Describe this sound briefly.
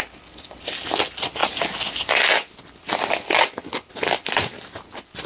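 Plastic bubble wrap crinkling and rustling in the hands as it is handled and pulled open around a packaged item, in irregular bursts.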